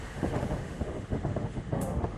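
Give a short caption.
Quick, irregular scraping and clicking of a metal pedicure tool working against the edge of a toenail, over a steady low rumble.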